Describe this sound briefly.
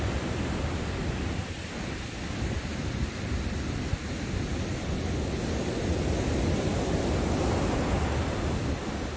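Waves breaking in the surf, with wind buffeting the microphone in a low rumble.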